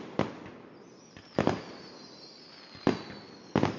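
Aerial fireworks shells bursting: five sharp bangs in about four seconds, each trailing off. From about a second in, a high whistle holds under them, falling slightly in pitch.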